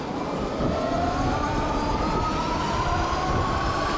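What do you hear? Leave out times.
Electric bike motor whining as it accelerates from a stop.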